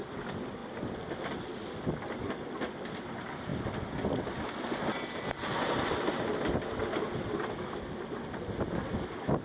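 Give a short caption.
Gale-force wind and rain in a squall over a sailboat at sea.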